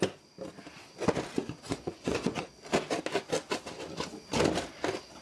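Metal electrical cut-in box scraping and knocking against the cut edges of the drywall as it is pushed into the hole for a dry fit: a run of quick, irregular clicks and scrapes, loudest near the end. The hole is a little too tight for the box.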